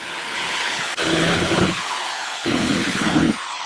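Electric drill running and boring pilot holes through the truck's aluminum roof sheet at the corners of a marked vent opening. The sound twice grows heavier and lower as the bit bites into the metal, and cuts off suddenly at the end.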